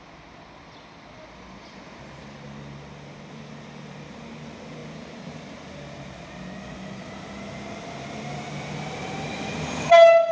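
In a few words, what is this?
train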